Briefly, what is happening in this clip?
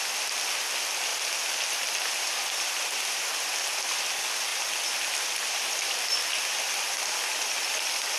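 Light rain falling, a faint steady hiss with scattered ticks of individual drops.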